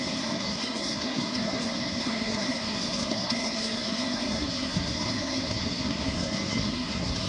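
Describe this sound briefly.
Ride-on miniature model of a Class 52 'Western' diesel locomotive running along the track, giving a steady, even-pitched engine drone.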